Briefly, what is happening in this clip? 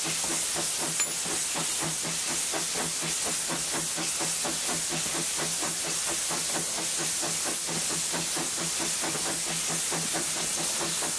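Narrow-gauge steam tank locomotive ÖBB 298.52 working under steam, with a rhythmic chuff from its exhaust over a constant hiss of steam.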